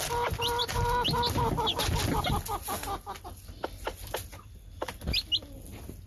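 Hen clucking and chicks peeping, with quick sharp clicks of beaks pecking feed off plastic lids. The sounds thin out after about two and a half seconds.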